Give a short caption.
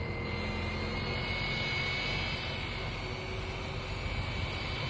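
DeWalt DWP849X rotary buffer running with a wool pad, cutting oxidized boat gelcoat with heavy-cut rubbing compound: a steady high motor whine over the hiss of the pad on the hull.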